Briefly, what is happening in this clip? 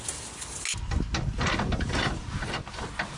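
Hand tools working exhaust downpipe bolts with a long socket extension: scattered metallic clicks and clinks, with a few sharper knocks.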